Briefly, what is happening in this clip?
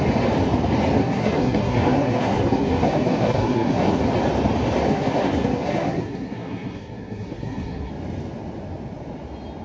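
An Indian Railways WAP-7 electric locomotive's horn dropping in pitch as it passes.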